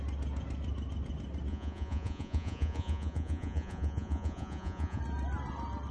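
A motor-driven fairground ride running, with a steady low mechanical drone and a fast, even ticking of about five a second. Voices rise over it near the end.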